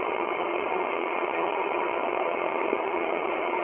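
Kenwood R-1000 shortwave communications receiver putting out steady static hiss on an open HF channel with no voice on it, thin and narrow like a telephone line.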